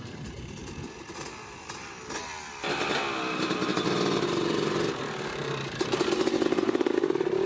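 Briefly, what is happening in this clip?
Dirt bike engines revving hard as the bikes pull away, the pitch climbing and dropping with throttle and gear changes.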